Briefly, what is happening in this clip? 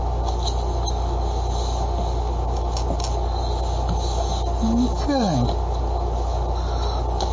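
Steady low background hum under faint scratching and rubbing of paper being handled and glued down.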